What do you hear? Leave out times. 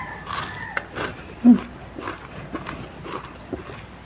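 Crispy fried chicken skin crunching loudly in the mouth.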